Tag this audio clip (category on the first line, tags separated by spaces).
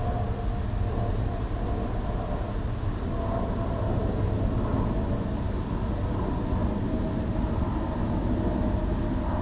Soundscapes > Nature
alice-holt-forest meadow natural-soundscape phenological-recording raspberry-pi soundscape